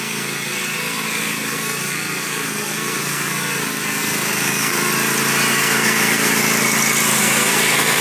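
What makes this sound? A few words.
lawn mower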